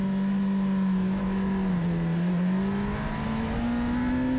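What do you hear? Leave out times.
2007 Honda CBR1000RR Fireblade's inline-four engine heard onboard at track speed, its pitch falling under braking and downshifts and climbing again under acceleration several times over, with steps at the gear changes. A steady rush of wind and road noise runs underneath.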